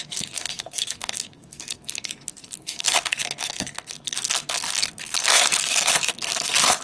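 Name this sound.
card pack wrapper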